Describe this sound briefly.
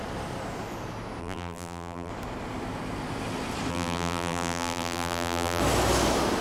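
Road traffic: a steady low engine hum.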